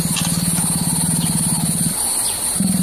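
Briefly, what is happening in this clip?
Mating leopards growling.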